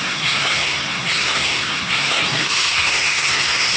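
Small toy quadcopter drone's motors and propellers buzzing overhead, the pitch swelling a few times as it manoeuvres, then getting suddenly louder about two-thirds of the way through.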